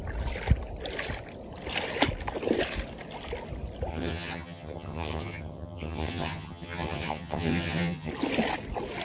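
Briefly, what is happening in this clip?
Footsteps wading through shallow water over a sandy tidal flat, splashing at a steady walking pace.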